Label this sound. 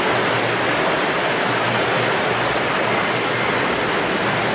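crowd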